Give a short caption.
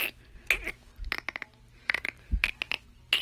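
A quick, irregular run of sharp clicks in little clusters, given as a plush dolphin's chattering reply in place of words.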